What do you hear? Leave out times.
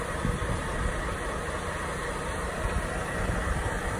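Semi-truck diesel engine idling steadily, with a trailer's landing-gear crank being wound by hand.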